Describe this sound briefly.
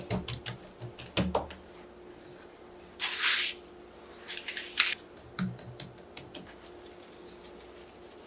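Sheets of phyllo dough rustling and crinkling under repeated strokes of a silicone pastry brush spreading oil over them on a parchment-lined baking sheet.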